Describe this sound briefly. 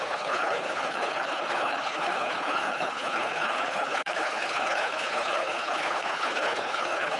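Tractor-driven pick-up hay baler running steadily: the tractor engine under a continuous mechanical clatter of the baler's moving parts.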